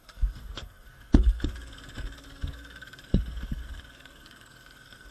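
Several muffled thumps and knocks, the loudest about one and a half and three and a half seconds in: handling noise from an action camera in a waterproof case being moved and set up on a go-kart.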